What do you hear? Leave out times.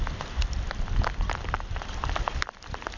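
Heavy rain mixed with hail: a steady hiss with many sharp ticks of stones striking, and wind rumbling on the microphone.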